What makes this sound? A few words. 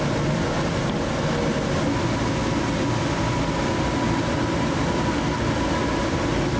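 kitchen machinery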